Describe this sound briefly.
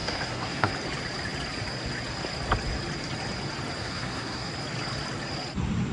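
Running water, a steady rushing flow, with a thin steady high-pitched tone over it and a few sharp clicks.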